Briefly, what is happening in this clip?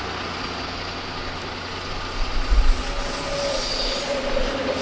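A V set double-deck intercity electric train rumbling on the line overhead.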